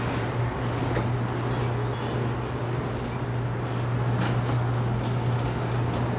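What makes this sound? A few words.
hum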